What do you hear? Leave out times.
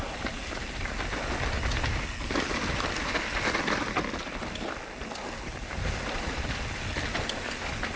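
Mountain bike rolling fast down dirt singletrack: steady rumble of tyres on dirt with rattles and knocks from the bike over bumps, and wind buffeting the camera microphone.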